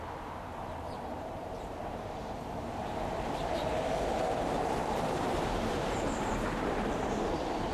BG SaSc Multiple Cars Passing Cobble Stone Car Passes Birds
Multiple Cars Passing Cobble Stone Street Car Passes Birds
Birds, Car, Cars, City, Multiple, Passing, Stone, Street